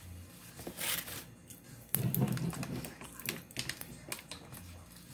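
Close-up eating sounds: chewing with wet clicks and smacks of the mouth. A louder, sudden, low thud comes about two seconds in.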